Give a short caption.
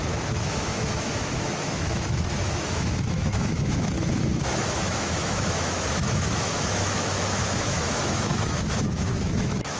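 White-water river rapids rushing over boulders, with wind buffeting the microphone in a low rumble.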